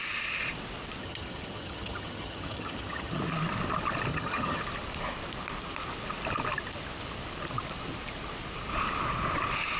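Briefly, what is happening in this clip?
Scuba regulator exhaust bubbles as the diver breathes out.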